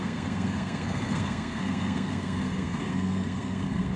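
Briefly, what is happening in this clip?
Kubota DC-70 combine harvester's diesel engine and threshing gear running steadily while it cuts rice: a continuous low hum that shifts a little in pitch and level a few times.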